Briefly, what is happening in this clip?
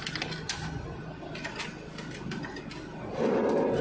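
Light clicks and handling noises of lugged earth wires being fitted and screwed onto an earth bar, with a few brief rustles.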